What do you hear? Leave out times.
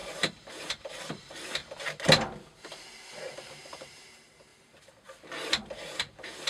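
A Maxamet-steel Spyderco Para Military 2 knife blade in a rope-cutting test rig, slicing through natural-fibre rope again and again. Each cut is a run of crackling ticks as the fibres part, ending in a sharp snap.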